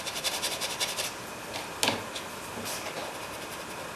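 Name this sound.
paintbrush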